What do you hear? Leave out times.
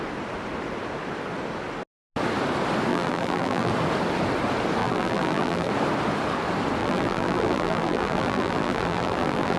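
Shallow rocky river rushing over granite ledges in small cascades, a steady rush of white water.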